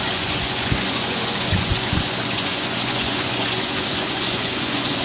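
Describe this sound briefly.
Bell fountain's water falling into its basin: a steady splashing hiss.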